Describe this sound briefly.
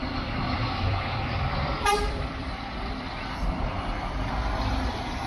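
Double-decker intercity coach's diesel engine running as it drives past.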